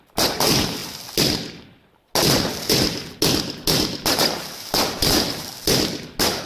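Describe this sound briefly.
Consumer fireworks battery, three cakes chained to fire one after another, shooting a fast string of shells whose bouquet bursts bang loudly, shot after shot.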